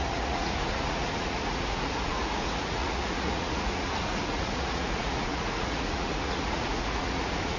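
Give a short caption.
Steady rushing of the Hatzbani stream's water over rocks and rapids, a continuous loud noise.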